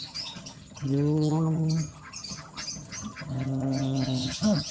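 Poultry-yard sounds: high chirps and squawks from the ducks and chickens throughout, with two long, even-pitched vocal hums from a man, each about a second, and a short up-and-down vocal sound near the end.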